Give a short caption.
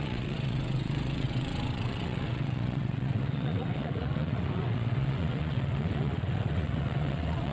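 Busy street ambience: background chatter of people talking and small motorbike engines running close by, over a steady low rumble.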